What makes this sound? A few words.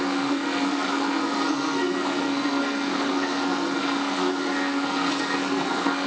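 paper cutter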